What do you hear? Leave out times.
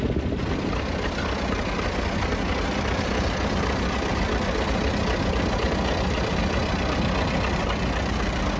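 Vintage tractor engine running steadily.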